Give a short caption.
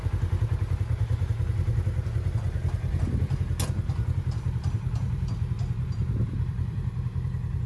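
Polaris RZR 1000 side-by-side's parallel-twin engine idling steadily with an even low pulse.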